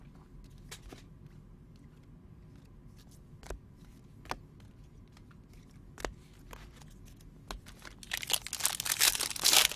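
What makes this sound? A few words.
foil pack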